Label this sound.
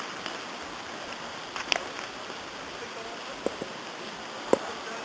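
ice axe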